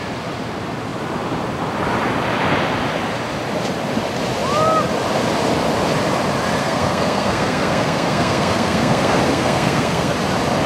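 Ocean waves breaking and washing up a beach, with wind on the microphone; the surf grows louder about one and a half seconds in.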